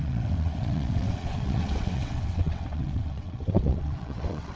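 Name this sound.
pickup truck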